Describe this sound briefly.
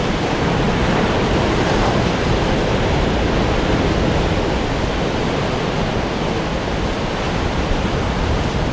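Ocean waves breaking on a rocky shore.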